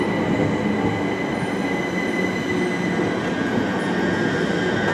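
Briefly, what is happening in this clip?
Two coupled Class 379 Electrostar electric multiple units pulling into a station and braking to a stop.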